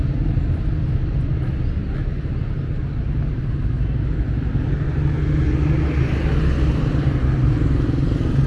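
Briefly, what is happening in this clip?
Busy street traffic.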